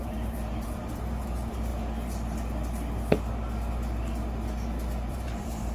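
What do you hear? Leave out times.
A steady low background hum.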